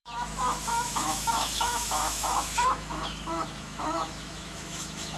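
A chicken clucking in a quick run of about a dozen short clucks, then a few more spaced out, over a low steady hum. It is cut in sharply just after a brief stretch of engine and wind noise.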